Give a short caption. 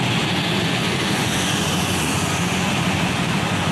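Heavy vehicle engine and road noise.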